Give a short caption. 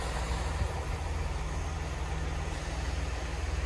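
Chiltern Class 165 diesel multiple units running through a station: diesel engines rumbling with wheels on the rails.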